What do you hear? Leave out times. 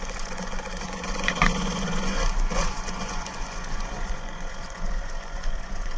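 1999 Kawasaki KDX220R's two-stroke single-cylinder engine running, picking up revs briefly a few times. It is heard through a sealed camera case.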